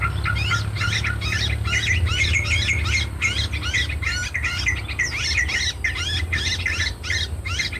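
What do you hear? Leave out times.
Small songbirds chirping continuously in a dense, rapid chatter of short high calls, over a steady low background rumble.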